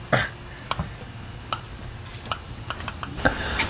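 A few scattered light clicks and knocks, the sharpest about a third of a second in, from footsteps and handling; a soft outdoor background rises near the end.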